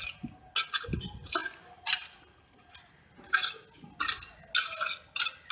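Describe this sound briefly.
Hands scraping and patting dry, stony soil around a planted seedling.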